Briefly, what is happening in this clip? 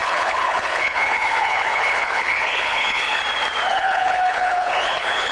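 Crowd applauding steadily.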